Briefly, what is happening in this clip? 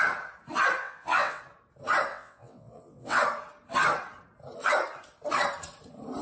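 A Boston terrier barking in a long string of short, sharp barks.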